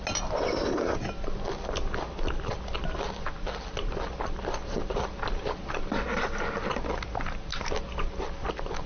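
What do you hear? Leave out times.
Close-miked eating of rice-cake and dumpling soup: wet chewing and biting with crunchy bites and small irregular clicks.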